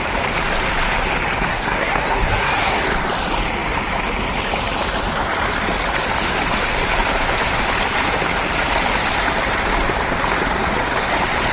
源城里, Yuli Township - In the farmland
In the farmland, Traffic Sound, Farmland irrigation waterways, The sound of water, Train traveling through